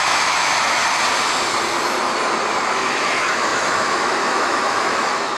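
Numatic NDD 900A vacuum extractor running at full suction, a loud, steady rush of air. It has been started automatically through its auxiliary socket by switching on an electric drill plugged into it.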